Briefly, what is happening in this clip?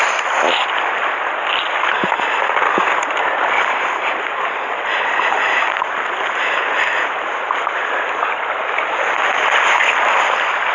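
Sea water sloshing and washing against the shore rocks close by, with scattered sharp clicks and knocks.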